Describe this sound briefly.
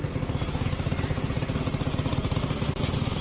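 Tank-mounted piston air compressor running steadily, a low rumble with a fast pulse.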